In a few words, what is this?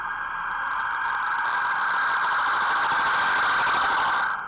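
siren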